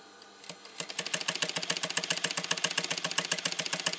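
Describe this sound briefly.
Single-needle industrial sewing machine with a ruffler (pleating) foot. Its motor starts humming.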